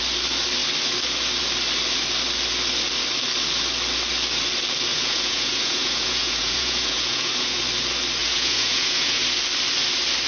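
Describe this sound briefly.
Chopped bell peppers and onions sizzling in a cast-iron skillet as a splash of water cooks down.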